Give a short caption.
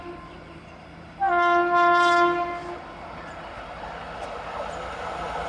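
Two horn blasts from a WAP-5 electric locomotive.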